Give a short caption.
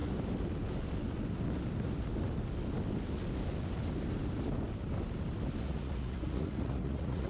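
Steady low rumble of a moving car: wind buffeting the microphone over tyre and road noise.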